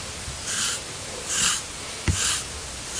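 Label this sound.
cat brushing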